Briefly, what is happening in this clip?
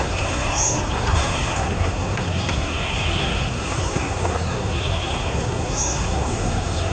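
Woodland ambience: birds giving two short high chirps and several quick ticking runs, over a low steady rumble.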